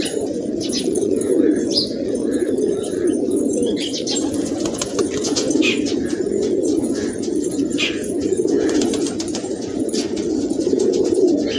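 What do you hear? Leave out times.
A flock of fancy domestic pigeons cooing continuously, many birds overlapping into one steady low sound, with short high chirps scattered throughout.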